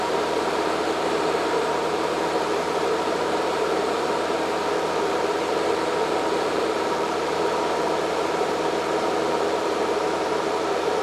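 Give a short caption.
Inside the cabin of a light high-wing propeller plane in cruise: the engine and propeller drone steadily under a hiss of wind.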